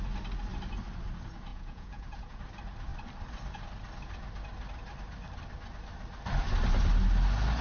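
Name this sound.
bus engine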